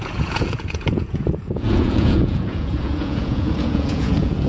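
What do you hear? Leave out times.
Wind buffeting the microphone: a heavy, uneven low rumble that swells and drops in gusts.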